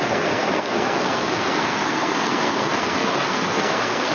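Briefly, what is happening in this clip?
Mountain river rushing over rocks in white-water rapids: a steady, even roar of running water.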